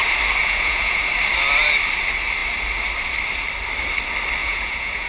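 Whitewater rapids rushing steadily around a paddle raft, an even noise with no break, with faint voices briefly about two seconds in.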